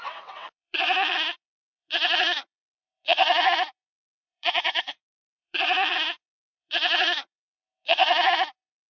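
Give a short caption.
A mallard duck quacking in a quick run of short calls that fade out.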